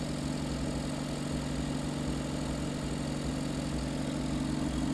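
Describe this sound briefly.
Carbureted engine of a 1949 White WB-20 tow truck idling steadily, running evenly with its carburetor jet opened up after long storage.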